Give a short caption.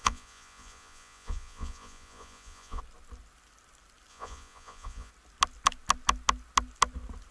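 Underwater sound picked up by a diver's camera.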